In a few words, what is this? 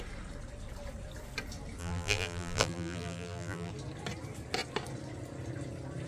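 ladle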